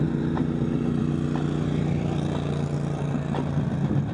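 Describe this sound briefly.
A vehicle engine running with a steady low drone, with a few faint clicks over it.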